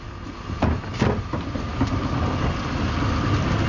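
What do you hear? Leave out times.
Bin lorry at work: the truck's running noise with sharp knocks and clanks of wheelie bins at the rear lifter.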